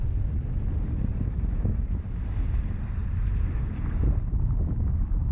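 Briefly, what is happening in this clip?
Strong wind buffeting the microphone.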